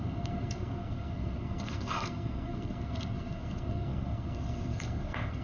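Trading cards being handled: a few faint clicks and a brief rustle about one and a half seconds in. A faint steady tone hums underneath.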